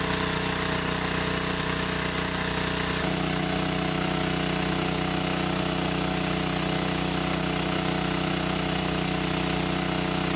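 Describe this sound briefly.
Small engine-driven water pump running steadily, pumping water out of a pond, with water rushing from its discharge hose. Its tone shifts a few times along the way.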